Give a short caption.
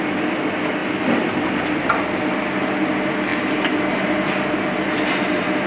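Steady hum of kitchen ventilation running throughout, with a few light clicks and taps from knife work on a plastic cutting board as a fish is filleted.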